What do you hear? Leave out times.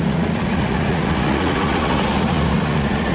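CrossCountry Class 220 Voyager diesel-electric multiple unit pulling away, its underfloor Cummins diesel engines under power as the cars pass close by. A loud, steady, low engine drone over the rumble of the wheels.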